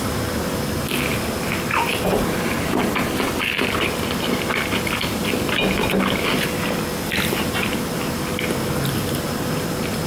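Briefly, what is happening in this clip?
A person chewing a mouthful of sushi.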